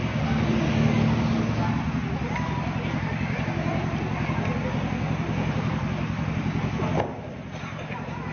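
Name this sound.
engine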